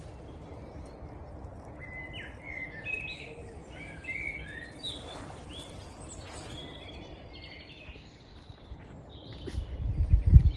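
Small birds singing, a run of short chirps and trills, over a steady outdoor hiss. Near the end there is a brief loud low rumble.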